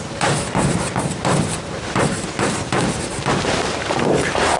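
Chalk writing on a chalkboard: a string of sharp, irregular taps and scratchy strokes, a few per second, as words are written.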